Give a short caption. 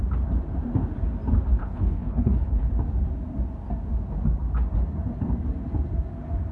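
Sheffield Supertram Siemens-Duewag tram passing close by on street track.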